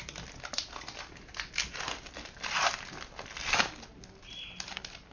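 Foil wrapper of a hockey trading-card pack crinkling and tearing as it is pulled open by hand, in a run of irregular crinkles.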